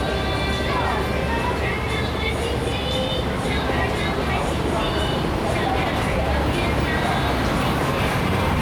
碧潭食堂, Xindian Dist., New Taipei City - In front of the restaurant
In front of the restaurant, Traffic Sound
Zoom H2n MS+ XY